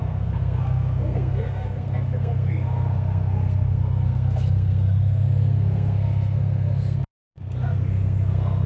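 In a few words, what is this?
car engine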